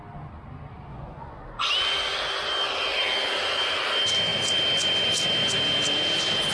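Milwaukee Fuel cordless angle grinder fitted with a cutoff wheel, switched on about one and a half seconds in: it spins up with a rising whine that settles into a steady high whine as it runs, with a few sharp ticks near the end.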